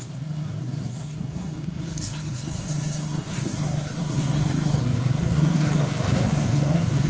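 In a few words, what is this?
motor vehicle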